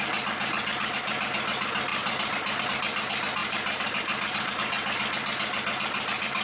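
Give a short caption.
Cruiser motorcycle with long chrome drag pipes idling loudly and steadily, with a fast even pulse.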